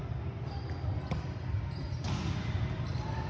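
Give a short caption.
Volleyball game in a large gym: sharp knocks of balls being hit and bouncing on the hard floor, echoing in the hall over a steady low hum.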